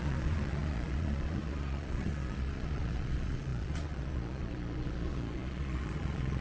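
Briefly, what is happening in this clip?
City street traffic: motorbikes and cars running past.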